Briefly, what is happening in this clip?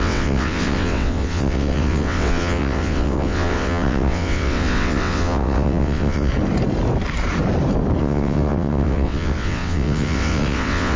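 Mountain bike rolling fast on a dry dirt trail: steady wind rush on the camera microphone over tyre noise, with frequent rattles and knocks from the bike over bumps.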